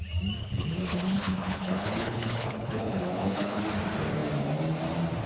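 Nissan Silvia revving hard in a burnout, its engine pitch wavering as the rear tyres spin and screech from about half a second in, echoing off the concrete tunnel walls.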